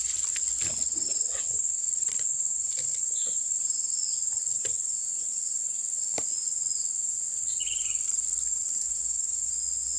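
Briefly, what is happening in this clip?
Steady high-pitched chorus of insects, shrilling without a break. A few faint short chirps come through now and then.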